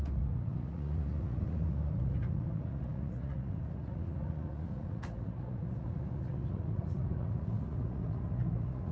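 Bus engine and road noise heard from inside the moving bus, the engine note shifting up and down several times, with a sharp click about halfway through.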